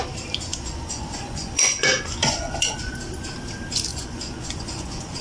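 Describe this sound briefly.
A plastic spoon clicking and knocking against a dish and foil tray as thin tomato sauce is scooped and spooned over pasta nests.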